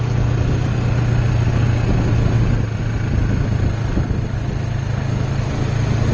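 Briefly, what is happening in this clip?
Kawasaki Ninja 650 parallel-twin engine running while riding, heard onboard.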